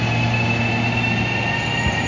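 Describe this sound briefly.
CPTM series 8500 electric multiple unit standing at the platform with a steady low hum, as a series 9500 electric multiple unit pulls in on the next track.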